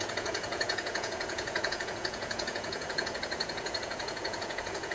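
A faint, steady mechanical running sound with a fast, even ticking rhythm, like a small engine.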